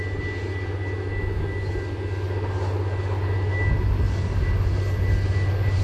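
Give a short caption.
V/Line N class diesel-electric locomotive approaching under power up a 1 in 50 grade, its engine a steady low drone.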